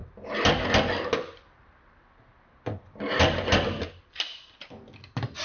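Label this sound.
body file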